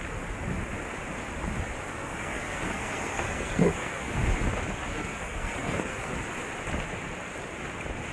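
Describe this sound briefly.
Water rushing and slapping against a canoe's hull as it is paddled through choppy river water.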